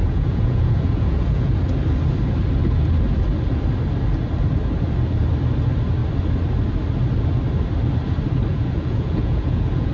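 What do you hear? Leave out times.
Steady low rumble of a car driving on a wet road, engine and tyre noise heard from inside the cabin.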